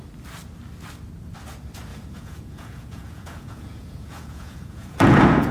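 A thrown ball hits a plywood wall with a single loud bang about five seconds in, trailing off quickly. Before it, only faint scattered ticks.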